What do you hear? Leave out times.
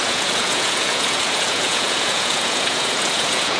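A river flowing: a steady rushing hiss of water.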